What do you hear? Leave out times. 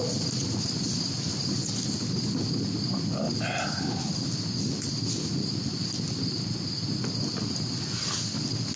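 An owl hooting.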